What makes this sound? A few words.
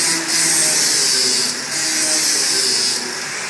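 angle grinder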